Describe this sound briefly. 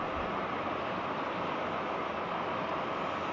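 Airbus A330-300's twin Pratt & Whitney PW4168A turbofans at takeoff thrust during the takeoff roll: a steady, unbroken jet noise.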